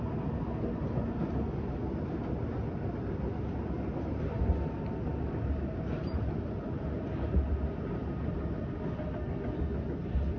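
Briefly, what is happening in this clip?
Inside a C151 metro train car running between stations: a steady rumble of wheels on rail with a faint steady hum and a few louder knocks along the way.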